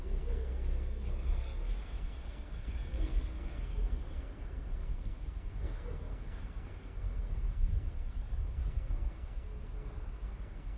cologne, mittelstrasse, morgens
soundmap: köln/ nrw
verkehr, lieferfahrzeuge, schritte auf kopfsteinpflaster, aufschliessen von geschäften
project: social ambiences/ listen to the people - in & outdoor nearfield recordings